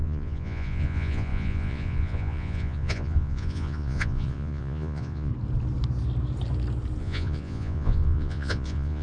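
Water lapping against a small boat's hull, a steady low rumble, with a few sharp clicks and knocks about three, four and nine seconds in.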